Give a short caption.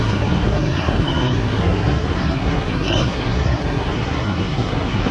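Steady low rumble of wind buffeting the microphone as an electric mountain bike rides along.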